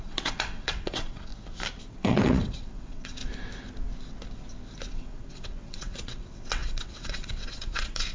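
Small clicks, scrapes and creaks of plastic as a hot-glued mini XLR socket is worked loose from a headphone earcup with pliers and fingers, with one louder thump about two and a half seconds in.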